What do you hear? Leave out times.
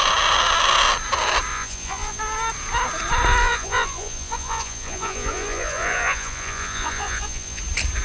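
A flock of chickens crowding close, clucking and giving harsh squawks in repeated bursts, mixed with short rising and falling calls. A few sharp knocks come through as they peck at bread held in a hand.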